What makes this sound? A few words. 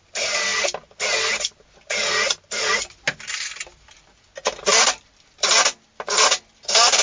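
cordless drill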